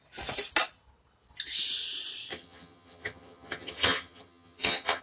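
Knife and fork cutting through a huarache on a plate: a short scraping stretch, then several sharp clinks and clicks of metal cutlery against the plate near the end.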